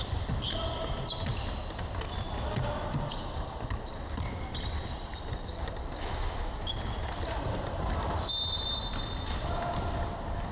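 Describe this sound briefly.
Basketball game on a hardwood gym floor: the ball thuds as it is dribbled and passed, and sneakers squeak as players run and cut. A few sharper thuds stand out.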